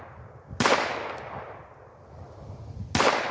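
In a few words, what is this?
pistol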